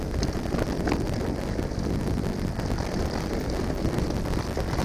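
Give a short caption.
Steady, dense rumbling noise picked up by a GoPro Hero5 Black's microphone on a mountain bike ride down a dirt trail: wind buffeting the microphone, mixed with the bike's rattle over the ground. The owner presents this recording as an audio problem with the new camera.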